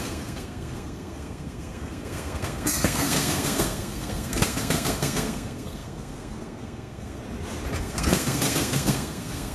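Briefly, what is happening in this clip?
Freight train of autorack cars rolling past close by: steel wheels clattering on the rails.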